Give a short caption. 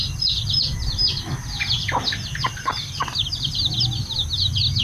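A brood of chicks peeping rapidly and continuously in high chirps, with the mother hen's soft, quick clucking mixed in through the first two-thirds.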